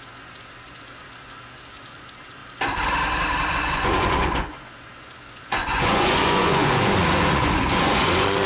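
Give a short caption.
Johnson 140 hp V4 two-stroke outboard cold-started on a hose.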